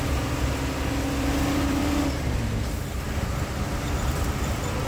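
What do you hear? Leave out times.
Inside a moving coach bus's cabin at highway speed: steady low engine and road rumble.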